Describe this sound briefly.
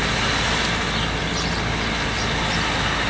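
A moving car's steady engine and tyre noise on an asphalt road, a constant low rumble.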